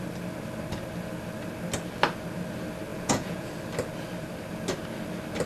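Scattered single clicks of a computer mouse, about seven spread unevenly over a few seconds, with a faint steady hum underneath.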